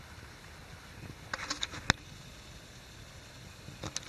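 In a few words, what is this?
footsteps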